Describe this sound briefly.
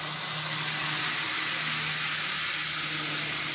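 Model trains running on a layout.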